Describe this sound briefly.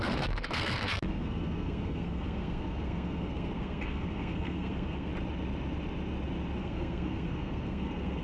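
A car's engine and tyre noise, heard from inside the cabin as it drives on a snowy road, a steady low drone.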